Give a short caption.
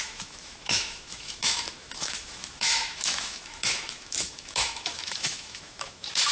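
Footsteps crunching through dry fallen leaves and brush.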